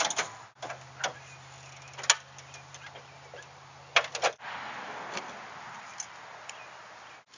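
A few sharp metal clicks and clunks as a Jeep's hood is unlatched and raised, the loudest about two and four seconds in, then the rustle and rattle of jumper cables being handled.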